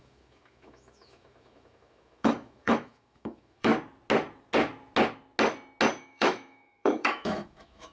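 Mallet knocking wooden dowels down into their holes in a plywood box: about ten sharp blows, roughly two a second, then a few lighter quick taps.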